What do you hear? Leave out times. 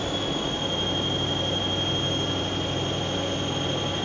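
Mazak CNC lathe running a roughing cut under a Mazatrol program, its spindle giving one steady high whine over an even rush of machining noise. The cut is running at 110% feed and spindle speed overrides.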